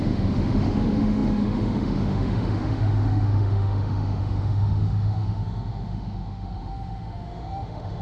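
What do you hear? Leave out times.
Diesel tractor engines working a silage clamp.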